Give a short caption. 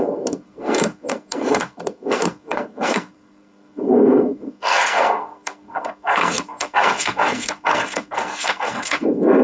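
Small neodymium magnetic balls clicking sharply as they snap onto each other, one at a time, with stretches of balls rattling and sliding against one another.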